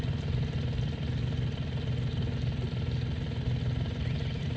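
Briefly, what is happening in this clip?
Small outboard motor on an aluminium boat running steadily, an even low drone that holds the same pitch throughout.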